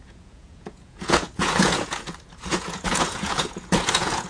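Plastic blister packs of fishing lures clattering and crinkling as a hand rummages through a cardboard box. Quiet for about the first second, then a sharp clack and a run of rustling and clacking.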